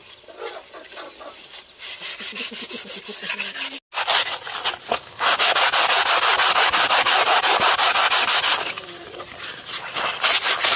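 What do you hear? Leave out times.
A rough green leaf scrubbed hard back and forth over a small slatted wooden stand, sanding the wood.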